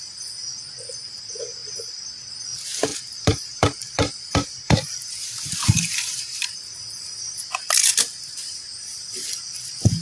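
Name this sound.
wood chopping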